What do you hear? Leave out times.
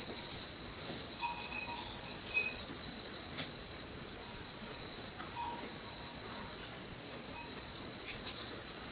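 Insects trilling, faint.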